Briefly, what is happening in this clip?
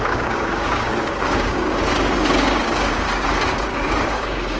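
Engine of a home-built tractor-truck loaded with logs, running as it drives close past.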